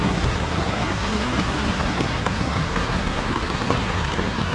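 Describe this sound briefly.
Heavy rain pouring down on a city street.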